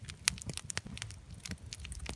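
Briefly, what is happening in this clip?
Wood campfire crackling with frequent sharp pops and snaps over a low steady rumble, mixed with the rustle and crinkle of a plastic bag being handled.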